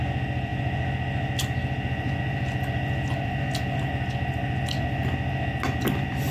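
A metal fork and spoon clink faintly against a ceramic bowl a few times, the sharpest clink about six seconds in, over a steady low hum.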